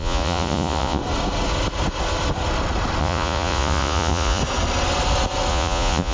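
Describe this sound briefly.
Sur-Ron electric dirt bike being ridden: a loud, steady rush of wind and road noise, with a faint high whine from the electric motor.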